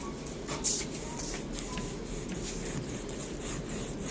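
Kitchen knife scoring the skin of a whole fish on a wooden cutting board: a few short slicing scrapes and taps of the blade.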